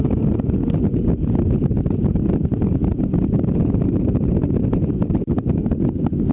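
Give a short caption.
Motorcycle engine running at road speed, its pitch rising and falling a few times as the throttle changes, under heavy wind buffeting on the on-board microphone.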